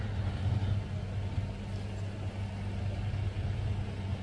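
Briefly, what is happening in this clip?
A heavy vehicle's engine running steadily.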